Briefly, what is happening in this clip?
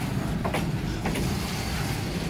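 Loaded freight cars (bulkhead flatcars and a gondola) rolling past close by: a steady rumble of steel wheels with irregular clicks and clanks over the rail joints, and now and then a faint wheel squeal.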